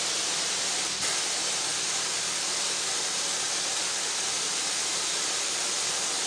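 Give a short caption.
Pressure washer spraying water onto a combine harvester: a steady hiss of spray with a steady low hum underneath.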